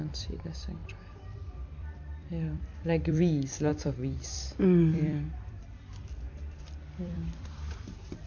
Binga Craft Centre, Binga, Zimbabwe - Barbara Mudimba - Weaving patterns...
Barbara and Viola talk about the traditional patterns used in the weaving and some of their meanings, like the bream (the fish bone), the water (the Zambezi), the lightning or the hut (tracks 06 and 07). Earlier (track 2), they explained that the patterns were used in the traditional BaTonga beadwork and were then transferred in to weaving designs. The Ilala-grass, which is used in basket-weaving is an indigenous natural resource, while beads would need to be purchased.
The entire recording with Barbara is archived at: